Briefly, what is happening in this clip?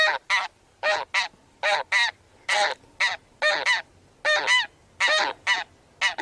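A flock of taiga bean geese honking.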